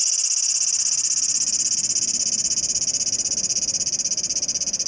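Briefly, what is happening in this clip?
Large brown cicada (aburazemi, Graptopsaltria nigrofuscata) singing: a loud, high, sizzling buzz that slowly fades.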